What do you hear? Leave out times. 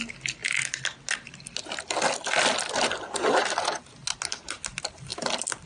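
Thin, brittle slices of soap crunched and crumbled between the fingers: dense, dry crackling in bursts, with short pauses between squeezes.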